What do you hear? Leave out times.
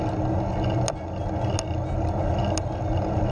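Recumbent trike rolling along a paved trail: steady tyre and road rumble with wind on the microphone and scattered small clicks and rattles.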